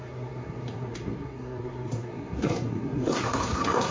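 Battery-powered water dispenser pump on a 20-litre bottle running with a steady motor hum, with a few light clicks. About three seconds in, the water from its spout starts splashing loudly into a steel tumbler.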